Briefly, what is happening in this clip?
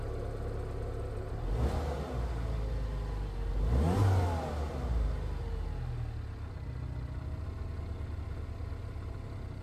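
Cold start of a 2010 Mini John Cooper Works' 1.6-litre turbocharged four-cylinder.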